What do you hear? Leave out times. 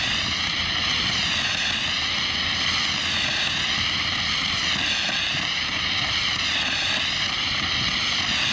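Steady, loud hiss of Class A foam solution jetting from the 1/2-inch nozzle of a portable Merlin foam system's 3/4-inch discharge hose, its tone wavering slowly up and down as the stream is swept.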